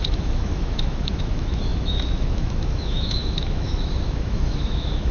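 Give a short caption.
Wood pigeon pecking seed from a plastic feeder tray, a scatter of sharp irregular clicks over a steady low rumble of outdoor background noise. Faint high chirps of small birds come and go.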